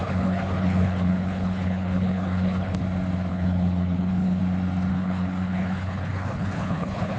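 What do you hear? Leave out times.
Kubota DC-70 combine harvester running under load as it cuts and threshes rice: a steady low diesel drone with the clatter of its threshing machinery.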